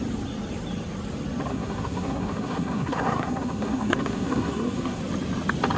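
Steady low outdoor background noise, with faint high chirping at times and two short sharp clicks near the end.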